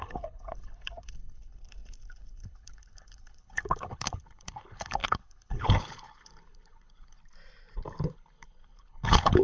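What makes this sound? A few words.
water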